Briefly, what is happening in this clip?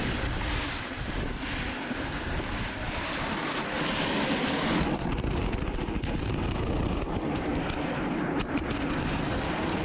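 Snowboard skidding and scraping down a steep, frozen piste, its edge unable to bite into the ice.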